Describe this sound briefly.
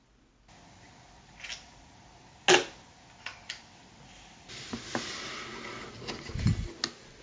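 Close, quiet handling sounds on a desk: two small glassy clinks as a glass jar is tipped.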